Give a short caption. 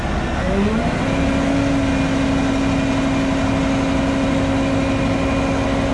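John Deere 9520RX tractor engine running steadily under load.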